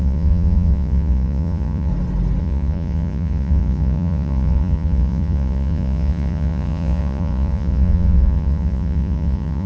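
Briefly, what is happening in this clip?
Car stopped in traffic and idling, heard from inside the cabin: a steady low hum.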